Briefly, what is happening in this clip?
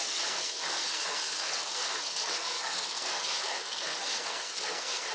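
Ryko Velvet Touch 2000 soft-touch car wash heard from inside the car's cabin.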